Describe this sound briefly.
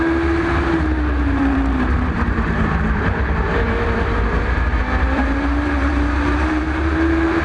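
Legend race car's Yamaha four-cylinder motorcycle engine at racing speed.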